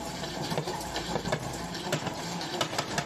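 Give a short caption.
Winch motor of a tripod pile driver running with a steady hum for two long stretches, hoisting the heavy cylindrical shovel head on its wire rope. Between those stretches come irregular metallic knocks and clanks from the rig and the shovel head at the hole.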